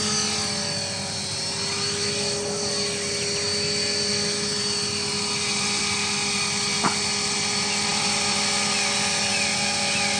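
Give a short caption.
E-sky CPX electric radio-controlled helicopter flying: a steady high-pitched whine from its motor and rotor head, wavering slightly in pitch.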